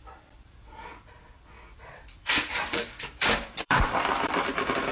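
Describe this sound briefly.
A dog knocking its empty food bowl about on a wooden floor to ask for food: several sharp clatters and a rattling skid of the bowl.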